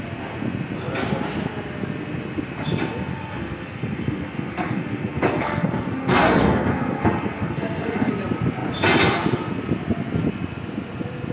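Stacks of paper being slid across the steel table of a guillotine paper cutter: several short, loud sliding swishes over a steady workshop hum.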